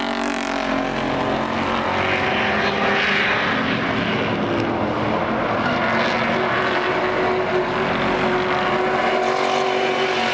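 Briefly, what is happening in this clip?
A pack of race trucks running laps on a short asphalt oval, their engines at racing speed. The sound swells as trucks pass close and fades as they go round, with engine pitch rising and falling through the turns, several times over.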